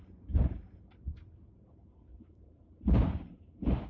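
Hong Kong double-deck tram running along, with two pairs of short, heavy clunks: one pair at the start and another about three seconds in.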